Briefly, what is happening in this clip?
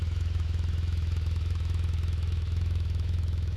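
BMW R1200R's boxer-twin engine idling steadily, a constant low hum.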